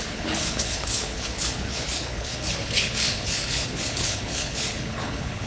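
Shoes scuffing irregularly on a gritty concrete floor, several soft scrapes a second, over a faint steady low hum.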